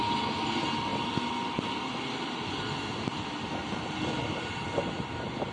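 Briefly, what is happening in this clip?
Train running past on the rails.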